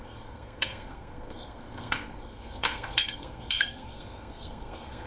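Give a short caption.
A steel spoon clinking and scraping against the metal sides of an open pressure cooker as the curry is stirred: a quick run of sharp clinks.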